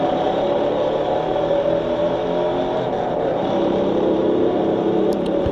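Film soundtrack of a high-speed car chase: the big V8 engines of a 1968 Ford Mustang fastback and the car it is pursuing, running hard at speed, with the engine note slowly rising and falling.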